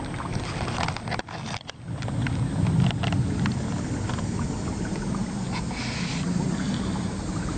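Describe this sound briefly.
Mountain creek water running over rocks: a steady rushing noise, with a few light clicks from the camera being handled.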